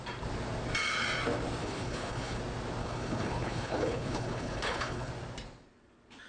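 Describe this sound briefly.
Knocks and clatter of things being handled at a work counter over a steady low hum.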